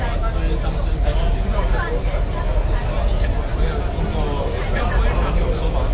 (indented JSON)
{
  "title": "Lingya, Kaohsiung - In the subway",
  "date": "2012-05-18 16:09:00",
  "description": "In the subway, Sony PCM D50 + Soundman OKM II",
  "latitude": "22.63",
  "longitude": "120.34",
  "altitude": "9",
  "timezone": "Asia/Taipei"
}